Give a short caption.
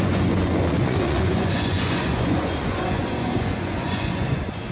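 Providence and Worcester freight train rolling past and away, a low rumble with intermittent wheel squeal that fades steadily.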